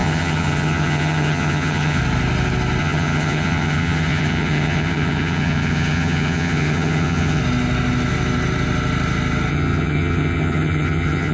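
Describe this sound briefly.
Riding lawn mower's engine running steadily under mowing load, a constant even drone.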